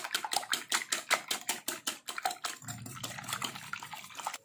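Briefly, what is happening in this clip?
Wire whisk beating eggs in a glass bowl.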